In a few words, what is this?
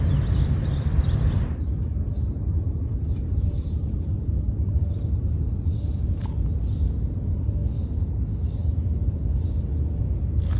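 bird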